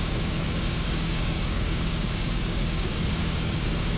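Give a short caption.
Helicopter in flight: loud, steady engine and rotor noise with a deep, unchanging hum underneath.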